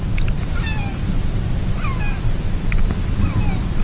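Birds calling: short whistle-like notes, most sliding downward, several each second, over a steady low rumble.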